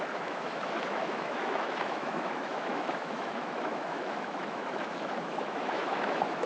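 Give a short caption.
Steady rushing water.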